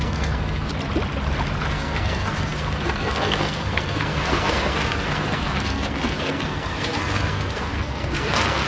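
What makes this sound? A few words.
water lapping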